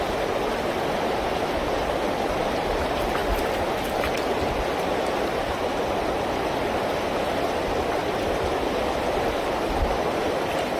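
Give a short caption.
Steady rush of river water flowing over a shallow gravel bed.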